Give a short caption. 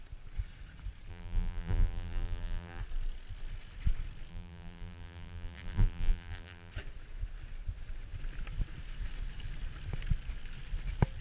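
Mountain bike ridden fast down a dirt trail: a steady low rumble of tyres and wind on the microphone, broken by frequent sharp clatters and knocks as the bike goes over bumps.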